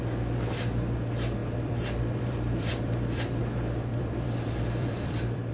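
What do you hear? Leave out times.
A martial arts student working through a blocking set (star block).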